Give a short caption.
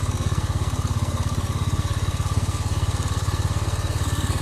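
A vehicle engine idling steadily, a fast, even throb.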